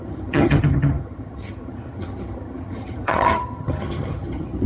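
Kitchen dishes clattering: a loud rattle of crockery and utensils about half a second in, then a sharp clink with a short ring about three seconds in and a couple of knocks, as a bowl is got out and set down on the counter.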